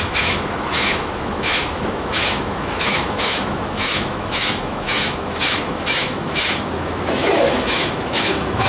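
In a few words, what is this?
spray can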